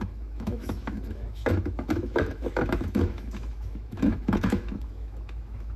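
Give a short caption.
A spoon scraping softened puppy kibble off a metal tray into a plastic food processor bowl, with short irregular clicks and clatters. Later the processor's plastic lid is fitted and pressed on, with a few sharper clacks.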